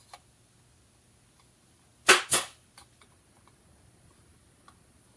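Two sharp snaps close together about halfway through, among a few faint clicks, as small parts are handled at the workbench.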